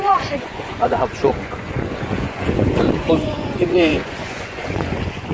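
Wind rushing over the microphone, with a few short snatches of a man's voice.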